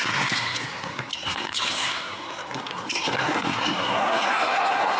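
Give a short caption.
Tennis ball struck back and forth by racquets in a rally on an indoor hard court, with the short squeak of shoes between shots.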